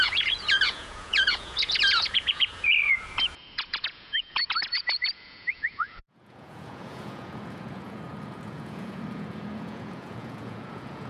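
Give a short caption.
Songbirds singing, short chirping phrases repeated over and over with quick falling notes.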